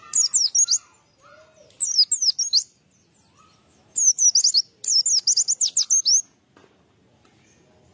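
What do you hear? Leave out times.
White-eye (pleci) singing.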